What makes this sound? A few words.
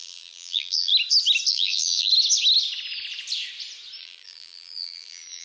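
songbird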